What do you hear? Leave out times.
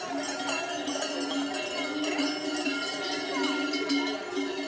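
Many large cowbells clanging together without pause, their overlapping tones ringing over one another.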